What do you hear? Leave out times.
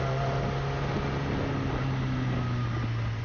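Motorcycle engine under way, pulling through the gears: its pitch climbs several times and drops back at each shift, over a steady rush of road noise.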